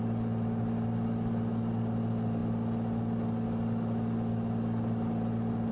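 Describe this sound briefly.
Cirrus SR22's single piston engine and propeller droning steadily in cruise, heard inside the cabin as an even hum that keeps one pitch throughout.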